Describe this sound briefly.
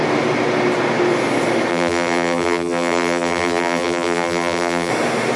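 Steady running noise of a Denver RTD light rail train, heard from inside the car as it moves slowly past a station platform.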